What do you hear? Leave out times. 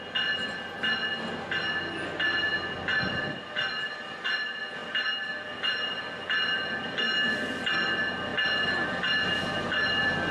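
Arriving NJ Transit passenger train, led by an ALP-46 electric locomotive.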